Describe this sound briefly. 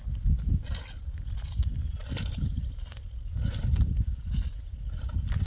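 Long-handled shovel digging into soil.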